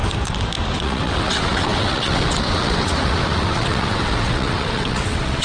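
Steady rushing noise of wind on the microphone and surf, with a low rumble and a slight swell in the middle, and scattered sharp clicks over it.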